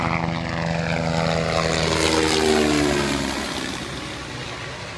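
Superbike racing motorcycle passing at full racing speed, its engine note falling in pitch as it goes by and then fading away down the road.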